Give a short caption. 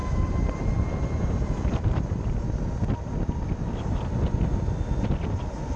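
Harley-Davidson LiveWire electric motorcycle cruising: heavy wind buffeting on the mic, with road rumble and a thin, steady high whine from the electric drive.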